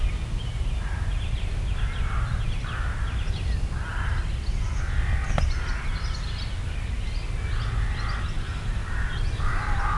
Bishops Sutton, Hampshire, UK - owls and jackdaws
This was made very early in the morning, with me and Mark both dozing in the tent and half-listening to the sounds of the early morning bird life. You can hear an owl a small distance away, our sleepy breathing, and the sound of some jackdaws. All muffled slightly by the tent... recorded with sound professionals binaural mics suspended from the top of the tent and plugged into my edirol r09.